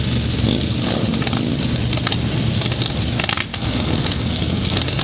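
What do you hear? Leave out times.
A long column of motorcycles, mostly sport bikes, riding past in a steady stream, their engines running together in one continuous sound.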